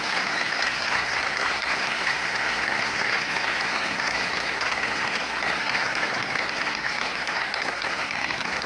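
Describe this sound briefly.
A group of people applauding steadily.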